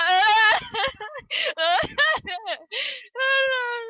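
Girls' voices making playful noises: a long high wavering wail that breaks off about a second in, then short yelps and laughs, then a long whine sliding down in pitch near the end, in the manner of a mock plane coming in to land.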